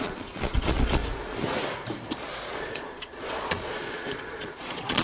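Handling noises inside a vehicle's cab: scattered light clicks, knocks and rustles, with a low thump about half a second in.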